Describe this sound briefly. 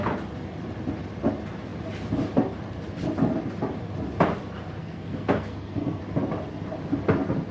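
Indesit IDC8T3 condenser tumble dryer being set and started: clicks and knocks from the controls.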